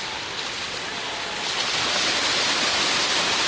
This is the sound of Weymouth beach approaching dusk, recording the sea gently encroaching further inward.